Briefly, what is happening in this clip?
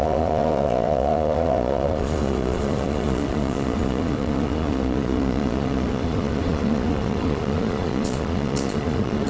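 ČD class 842 diesel railcar running along the line, heard from the driver's cab: a steady engine drone mixed with wheel and rail noise.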